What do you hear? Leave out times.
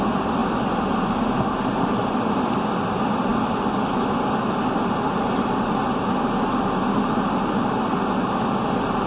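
Steady car cabin noise heard from inside the car: an even hum and hiss with no distinct events.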